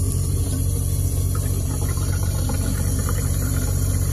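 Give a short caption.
A few knocks.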